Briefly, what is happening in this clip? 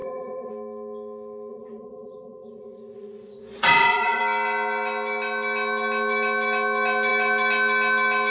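Orthodox church bells ringing together in a full peal, with quick repeated strikes over long-sounding bell tones.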